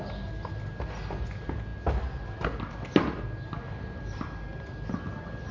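A few sharp knocks of a cricket ball and bat in play on a tiled yard, coming about two, two and a half and three seconds in, the last the loudest.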